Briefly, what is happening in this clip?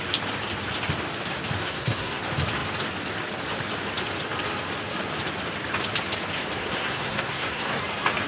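Steady rain falling on railway track, a constant hiss scattered with the ticks of individual drops.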